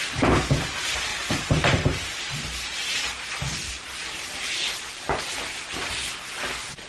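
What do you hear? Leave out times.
Broom bristles scraping across ceramic floor tiles during sweeping, with several knocks and bumps.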